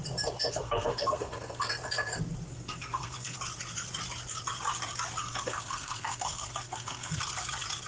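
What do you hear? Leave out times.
Oil sizzling and crackling in a frying pan around rice-filled lumpia rolls.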